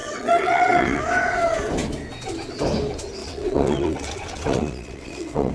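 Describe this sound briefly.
Imam Deen kamagar pigeons cooing over and over, low and soft. There are a few short bursts of noise.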